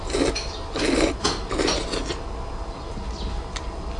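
Noodles being slurped from chopsticks in several quick sucks about half a second apart, then quieter with a few faint clicks.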